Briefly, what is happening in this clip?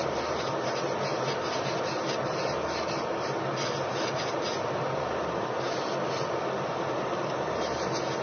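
Airbrush spraying paint: a steady hiss of compressed air through the nozzle.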